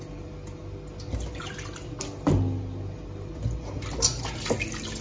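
Green bananas being peeled by hand in a steel bowl of water: water sloshing and dripping, with a few sharp clicks, the loudest near the middle.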